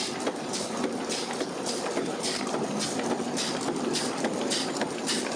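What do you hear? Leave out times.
A 40-ton stamping press running a progressive die.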